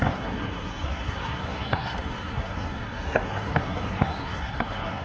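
FMS Rafale 80 mm electric ducted-fan RC jet whining faintly over a steady low rumble, with about six sharp clicks scattered through.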